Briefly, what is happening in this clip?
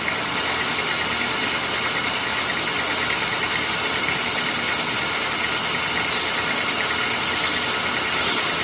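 VHS tape rewinding in a DVD/VCR combo deck.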